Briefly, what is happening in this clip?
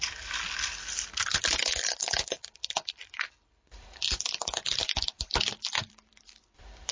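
A series of cracks, crunches and pops as a car tyre rolls onto and crushes small objects one after another: liquid-filled plastic syringes, filled balloons and plastic Rubik's cubes breaking apart.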